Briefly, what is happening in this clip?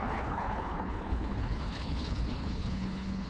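Road traffic: cars driving past on the street beside the bike path, over a steady low rumble.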